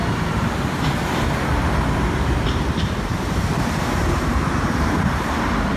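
Steady rumble of road and wind noise from a moving car, cutting off abruptly near the end.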